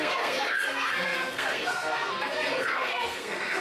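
Overlapping voices of children playing and people chattering in a large room, with no single voice standing out.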